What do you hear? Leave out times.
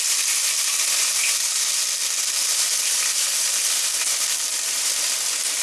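Food sizzling in a hot oiled pan, starting abruptly and loudly as it goes in.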